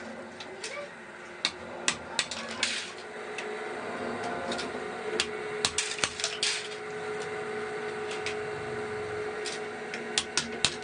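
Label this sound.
drill press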